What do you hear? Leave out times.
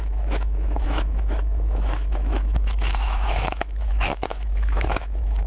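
Freezer frost being bitten and chewed close to the microphone, with fingers breaking and crumbling frost from a plastic tub; a dense, continuous crunching and crackling.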